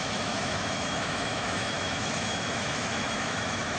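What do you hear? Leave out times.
Canadair T-33 Silver Star's Rolls-Royce Nene turbojet running, a steady roar with a high whine.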